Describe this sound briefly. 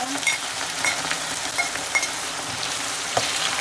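Sliced red onions frying in hot oil in a wok, a dense sizzle that is loud as they go in and fades steadily. A metal spatula stirring them gives scattered scrapes and taps against the pan.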